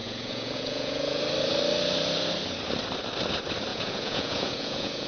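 Motorcycle engine running under way, with steady wind rush on the microphone. The engine note rises gently between about a half and two and a half seconds in as the bike accelerates, then holds steady.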